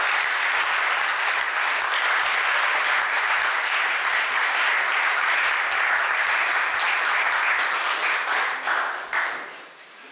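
Audience applauding with dense, steady clapping that dies away about nine and a half seconds in.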